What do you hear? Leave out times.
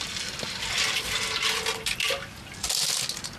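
Hands scooping snails out of cola in a glass tank: liquid splashing and sloshing, with snail shells clattering against a metal wok.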